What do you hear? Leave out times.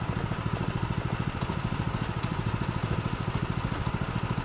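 A small engine running steadily at a low, even speed, its rapid firing pulses unbroken throughout.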